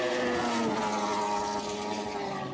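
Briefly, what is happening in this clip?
OMC two-stroke V8 outboard racing engine running flat out on a speeding raceboat.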